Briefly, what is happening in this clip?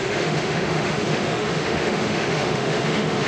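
Cotton picker engine and hydraulics running steadily with a droning hum while the raised basket dumps a load of seed cotton into a module builder.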